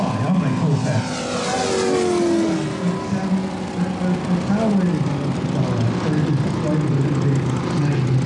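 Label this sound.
model aircraft engine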